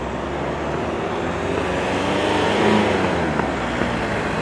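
A vehicle passing out of sight: a rushing rumble builds to a peak about three seconds in, with a low hum that rises and then falls in pitch as it goes by.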